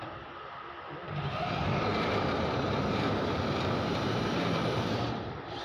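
Handheld electric drill running for about four seconds, starting about one and a half seconds in and stopping suddenly.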